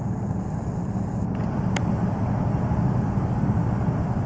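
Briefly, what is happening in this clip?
Cargo ship's diesel engine running with a steady low rumble as the vessel moves slowly into the lock, with a few brief clicks.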